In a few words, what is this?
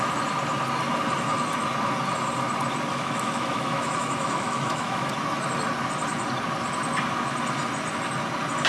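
machine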